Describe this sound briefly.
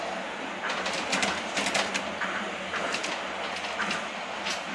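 A moving train heard from inside the carriage: a steady running rumble and hiss, with a run of sharp clicks and one louder knock in the later part.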